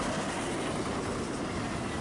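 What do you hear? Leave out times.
Cars of a CSX intermodal freight train, trailers on flatcars and double-stack container well cars, rolling steadily past close by. A loud, continuous rumble of steel wheels on rail, with wheels clacking over rail joints now and then.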